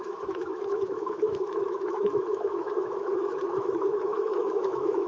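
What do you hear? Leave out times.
Muffled underwater sound picked up by a camera in a waterproof housing: a steady low drone with scattered clicks and crackles.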